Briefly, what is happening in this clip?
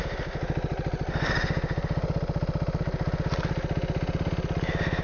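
KTM Duke 390's single-cylinder engine running at low revs as the bike rolls slowly, a steady rapid pulsing.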